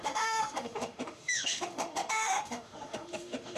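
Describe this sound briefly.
Aseel chickens clucking in short calls.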